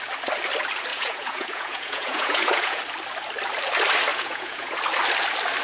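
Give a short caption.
Feet wading and splashing through a shallow, rocky stream in uneven surges, over the steady trickle of the running water.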